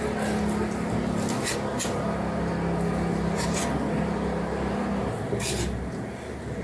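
Kitchen knife cutting through a steamed banana sponge cake on a bamboo cutting board, with four short taps as the blade meets the board, over a steady low hum.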